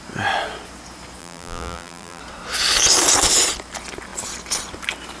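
A person slurping spicy udon broth and noodles from a spoon close to the microphone, one loud slurp about three seconds in. Quieter wet chewing and small mouth clicks follow.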